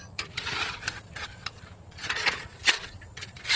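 Handling noise as an MSR Whisperlite stove and its fuel bottle are picked up and turned around on a concrete slab: a few clinks of the stove's wire legs and scrapes, with the foil reflector underneath crinkling.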